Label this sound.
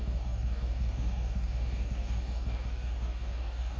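car engine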